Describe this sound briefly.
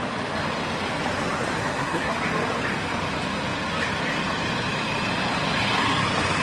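Busy street ambience: steady road traffic noise.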